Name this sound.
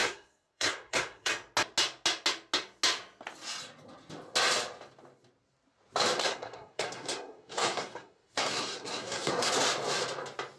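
mallet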